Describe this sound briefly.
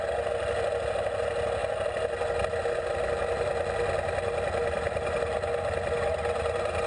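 Motorcycle engine running at a steady cruise on a gravel road, with tyre and wind noise.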